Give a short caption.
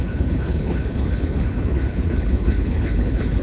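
Freight cars of a BNSF manifest train rolling past: steel wheels rumbling and clacking on the rails, with a thin steady high-pitched tone over it.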